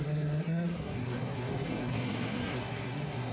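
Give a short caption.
Electric-hydraulic power unit of a vehicle lift running steadily, a loud motor hum with a faint high whine, as the lift raises a car.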